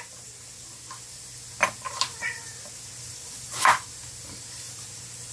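Chef's knife cutting through a long eggplant and knocking on a wooden chopping board: a few soft taps, then one sharp knock about three and a half seconds in.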